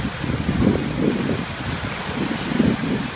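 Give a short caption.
Small Gulf of Mexico waves washing onto a flat sandy beach, with wind buffeting the microphone in irregular gusts.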